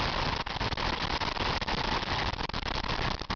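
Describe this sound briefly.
Steady, loud wind noise buffeting the microphone of a camera on a motorcycle riding at speed, with road and engine noise buried under it.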